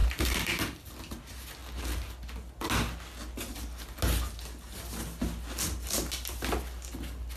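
Utility knife slicing the packing tape on a cardboard box and the cardboard flaps being pried open, with irregular scraping and clicks. A low thump comes just after the start, and there are two sharp knocks about two and a half and four seconds in.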